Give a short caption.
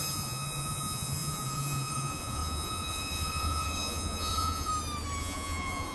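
Electric ducted fan of a UMX F-16 micro RC jet whining at high throttle as it flies close overhead.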